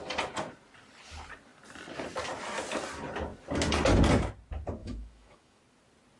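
A room door being handled and shut: rustling and clicks, the loudest thump about three and a half seconds in, then quiet.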